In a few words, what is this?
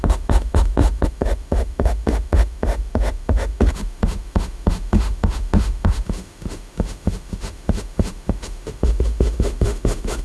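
colored pencil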